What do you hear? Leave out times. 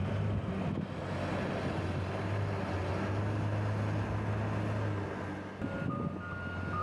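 Doosan DL200 wheel loader's diesel engine running under work, its pitch rising and falling as it drives and loads.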